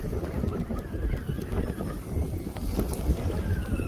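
Wind buffeting the microphone with a rough, fluctuating rumble. Near the end, the faint whine of an FTX Kanyon RC crawler's small electric motor comes through as the truck drives into a puddle.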